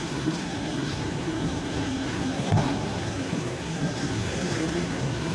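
Electric motor and belt-driven gyroscope flywheel of a self-balancing bicycle robot running with a steady hum. A single thump about two and a half seconds in.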